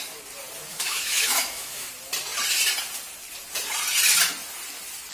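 Floodwater and silt being bailed by hand off a house floor: a metal vessel scraping and splashing, in strokes a little over a second apart. Near the end this gives way to a steady hiss.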